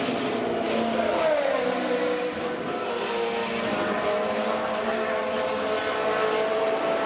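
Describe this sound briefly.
Historic Formula 1 cars' racing engines at speed, several running at once.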